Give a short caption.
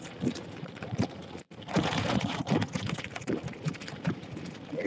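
Rain hitting a moving car's windshield and body, mixed with road and wind noise.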